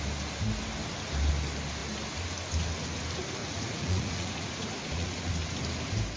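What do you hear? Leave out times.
Heavy tropical downpour: a steady dense hiss of rain pouring on leaves and roofs, with frequent low rumbles underneath.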